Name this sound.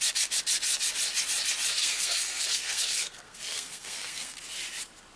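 sanding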